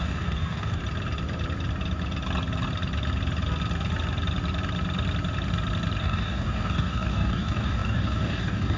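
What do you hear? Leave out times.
Motorcycle engines running steadily on the move, the rider's 2015 Triumph Bonneville T100 parallel-twin among them, as a continuous low rumble.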